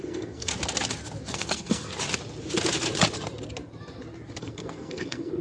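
Domestic pigeons cooing in low hums, three times, with a run of sharp clicks and scuffs through the first half, loudest a little after three seconds in.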